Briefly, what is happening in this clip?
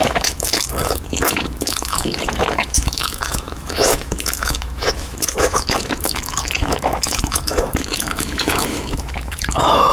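Close-miked chewing of ramen noodles from budae-jjigae (Korean army stew): a string of small, irregular wet mouth clicks and smacks.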